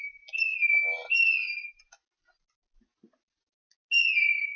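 High, clear whistle-like tones: one held note lasts about two seconds, wavering and stepping up in pitch partway through. After a two-second pause, a similar note begins about four seconds in and slides slightly downward.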